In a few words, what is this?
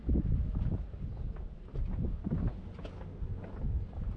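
wind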